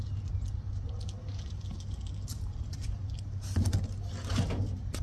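A sharp knock about three and a half seconds in as a cardboard box is set down under the tail of an aluminium airplane fuselage, followed by a lighter knock a second later. Faint clicks and handling noise over a steady low hum.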